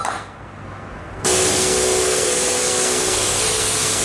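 A short beep and a click from the coin car wash's control panel. About one and a half seconds in, the bay's high-pressure washer starts abruptly: a loud, steady hiss of the jet spraying onto a van's bodywork, with the pump's hum underneath.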